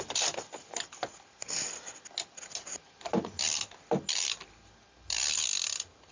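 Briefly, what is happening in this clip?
Ratchet wrench on an extension bar clicking in short runs as it undoes the cam cover bolts on a 125cc pushrod engine.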